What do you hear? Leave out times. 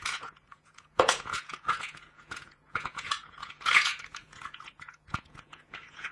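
A metal can being crumpled and squeezed close to a binaural microphone.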